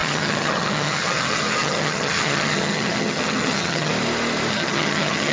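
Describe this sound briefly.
Hand-held air-powered sheet-metal cutter running steadily as it cuts through the steel front nose panel of a 1967 VW Bus.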